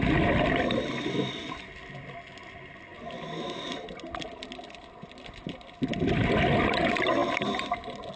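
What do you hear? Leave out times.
Underwater sound heard through a camera housing: water rushing and gurgling in several irregular swells, with quieter stretches between.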